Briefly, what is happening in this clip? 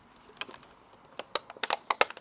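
A dog chewing on a crushed clear plastic bottle.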